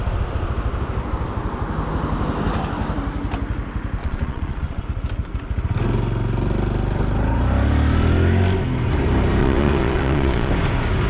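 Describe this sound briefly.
Honda Super Cub C125's air-cooled single-cylinder engine running on the road.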